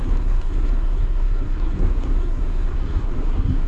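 Cabin noise inside a moving minibus: engine and road noise as a steady low rumble.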